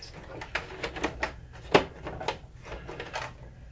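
Scattered plastic clicks and knocks as a Mitsubishi WD720 projector's lamp cover is set back on and the housing is handled, with one sharper knock a little past one and a half seconds in.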